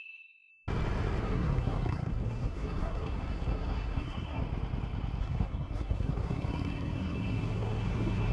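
A single bright chime rings and fades over about a second. Then a Harley-Davidson Sportster 883's air-cooled V-twin engine runs steadily as the motorcycle is ridden, its pitch shifting in the last few seconds.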